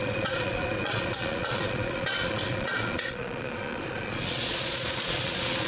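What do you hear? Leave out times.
Garlic and ginger stir-frying in a steel wok: a sizzle with a metal spatula scraping and stirring, over a steady hum.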